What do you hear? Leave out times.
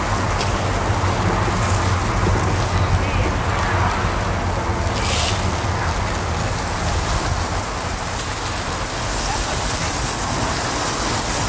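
Pork barbecue skewers sizzling over a charcoal grill: a steady hiss with a couple of sharp pops.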